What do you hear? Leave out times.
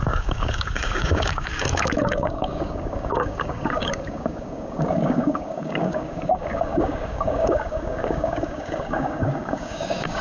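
Scuba diving sounds heard through an underwater camera housing: water splashing as the camera goes under.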